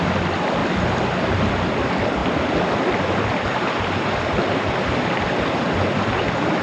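Steady rush of running water, even and unbroken throughout.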